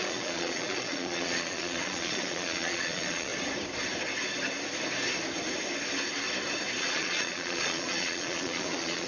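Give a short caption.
Chepe (Chihuahua al Pacífico) passenger train running through a curve, heard from an open doorway of a moving car: a steady rumble and rattle of wheels on rail.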